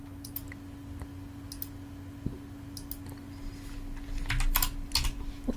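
Computer keyboard and mouse clicks: a few scattered single clicks, then a denser run of keystrokes in the last two seconds, over a faint steady electrical hum.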